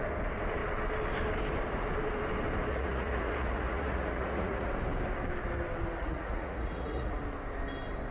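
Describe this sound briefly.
Wind rushing over the microphone and road noise while riding an electric bike, with the whine of electric motors slowly rising and falling in pitch.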